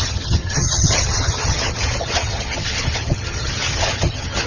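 Grey felt painter's drop cloth rubbing and rustling as it is pulled and spread over a heap of compost mix, with a few faint ticks.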